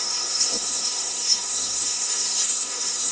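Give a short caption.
Bench grinder motor running with a steady electric hum, its polishing wheel spinning.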